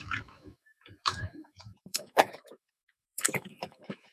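People chewing food close to the microphone: scattered short mouth clicks and smacks, bunched most closely about three seconds in.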